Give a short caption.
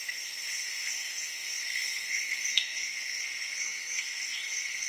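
Night-time insect chorus of a tropical forest: dense overlapping trilling of crickets and similar insects, with a fast, even pulsing high up. A few sharp clicks or chirps stand out.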